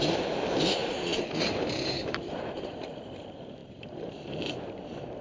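Honda CRF450 dirt bike's four-stroke engine cuts off right at the start, leaving scraping and rustling with scattered clicks as the bike sits stopped in sand.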